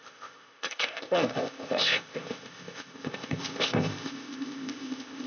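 Cast-iron lathe top slide and its steel parts handled on a steel workbench: clicks, knocks and scraping of metal on metal, then a sharp metal knock about three and a half seconds in. After the knock a low steady tone lingers and slowly fades.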